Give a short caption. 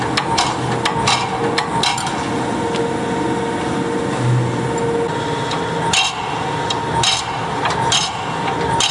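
Power hammer striking a glowing hot steel axe head in quick, uneven strings of blows, over the steady hum of the running machine.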